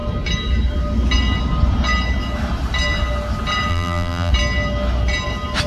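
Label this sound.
locomotive bell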